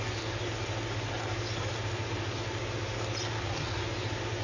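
Steady low hum of a small homemade air compressor built from a refrigerator compressor motor, running.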